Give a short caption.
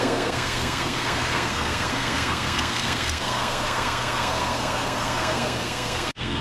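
High-velocity pet dryer blowing air steadily through its hose onto a toy poodle puppy's wet coat.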